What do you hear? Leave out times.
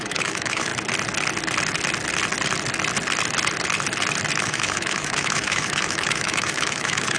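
Hand-cranked Lego model single-cylinder engine: its plastic gears, crank and piston clatter in a fast, dense rattle.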